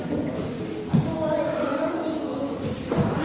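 Two dull thuds of bodies landing on judo tatami mats, about a second in and again near the end, over children's voices echoing in a large hall.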